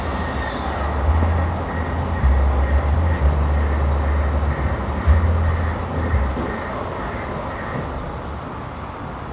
Contención Island Day 28 outer northeast - Walking to the sounds of Contención Island Day 28 Monday February 1st
The Poplars Roseworth Avenue The Grove Stoneyhurst Road West Stoneyhurst Road Back Dilston Terrace
The metro rumbles
beyond a brick wall
Distant voices
A car passes and parks
a woman gets out
and goes into one of the houses